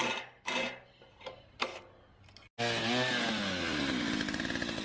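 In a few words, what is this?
chainsaw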